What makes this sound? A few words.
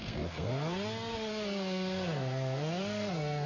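chainsaw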